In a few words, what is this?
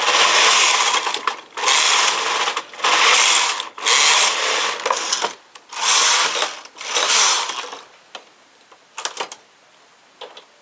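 knitting machine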